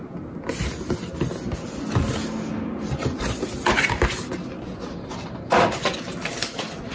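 Cardboard bundle packaging being handled: a paper art insert and a cardboard card box rustled and moved, with scattered taps and clicks. A sharp knock about five and a half seconds in is the loudest sound.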